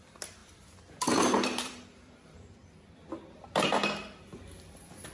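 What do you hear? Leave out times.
Farrier's driving hammer on horseshoe nails in a racing plate.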